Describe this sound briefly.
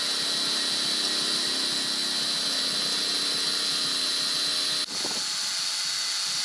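Electric jigsaw cutting a strip of wood, its motor running steadily with a high whine, stopping and starting again in two runs.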